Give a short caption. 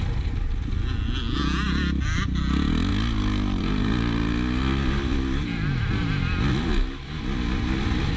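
Yamaha motocross bike's engine under hard riding, its pitch rising and dropping again and again as it accelerates and shifts.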